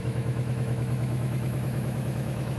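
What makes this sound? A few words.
engine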